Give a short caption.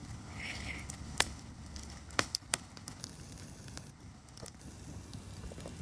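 Small wood campfire burning with a steady low hiss of sizzling food on the grill over it, broken by a few sharp crackling pops.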